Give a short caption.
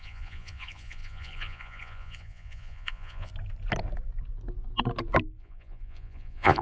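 Underwater sound picked up by a snorkeller's camera: a steady low rumble of water against the camera housing with scattered crackling clicks. A few louder sloshes and knocks come through a few times.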